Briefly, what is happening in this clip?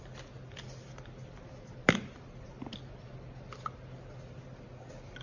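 Small handling clicks from a Hasselblad XPAN II camera and a 35mm film cassette being handled.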